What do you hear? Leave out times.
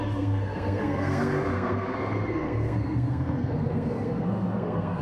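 A car's engine running hard with a deep, steady drone, its pitch wavering slightly, as the car spins tight circles on a concrete floor.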